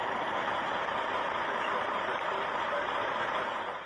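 Steady rumble and hiss of idling emergency vehicles, a fire engine and a van, fading out at the very end.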